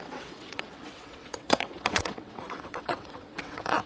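A phone being handled and set back into its stand: a scatter of light clicks and knocks, more of them in the second half.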